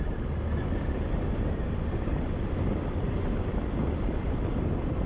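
Motorcycle on the move: a steady rush of wind on the microphone with the bike's engine running underneath at an even pace.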